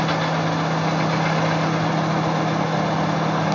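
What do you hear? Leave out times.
New Holland Braud 9090X straddle harvesters working along an olive hedgerow: a steady diesel engine hum under a dense, rattling mechanical noise, growing slowly louder as they come closer.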